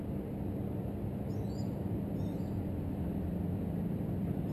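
Steady low outdoor rumble with a faint distant engine hum, while a small bird chirps three times, each a short high call that sweeps down and up.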